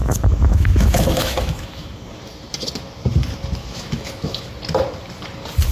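Five-week-old Portuguese Water Dog puppies scuffling in a whelping box, paws and claws scrabbling and tapping on its floor and sides. The busiest scrabbling comes early, and there is a sharp knock about four and a half seconds in.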